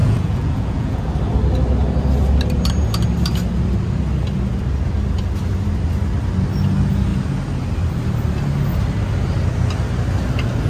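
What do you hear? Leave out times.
Steady low rumble of road traffic passing, with a few light clicks.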